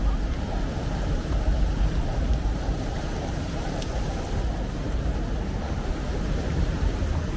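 Ground-nozzle fountain jets spraying water, a steady rush of noise with a low rumble underneath.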